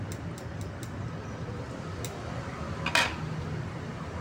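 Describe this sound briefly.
Cooking at a small charcoal grill: a series of light clicks and ticks.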